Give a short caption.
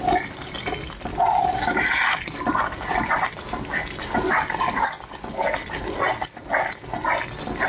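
Wooden spatula stirring and scraping a thick, wet mixture of gram flour and sugar syrup around a non-stick pan, in quick, uneven strokes. The mixture is being cooked down over the gas so that the syrup thickens and the sweet sets.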